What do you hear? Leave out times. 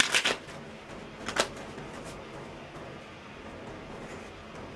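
A tarot deck being shuffled in three short bursts of quick card riffling.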